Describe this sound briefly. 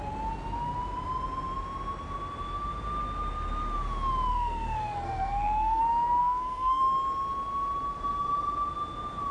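A siren wailing.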